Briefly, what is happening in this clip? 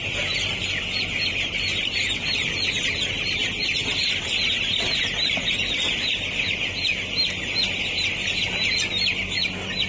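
A large flock of ten-day-old broiler chicks peeping: a dense, unbroken chorus of many high, short, falling peeps.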